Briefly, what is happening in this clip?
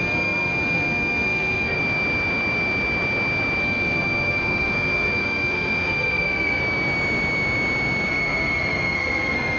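A steady high-pitched electrical whine over hiss in the aircraft's intercom audio feed.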